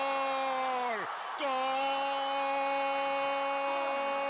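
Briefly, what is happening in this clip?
A radio football commentator's long, sustained shout of "gol" for a goal, held on one steady pitch.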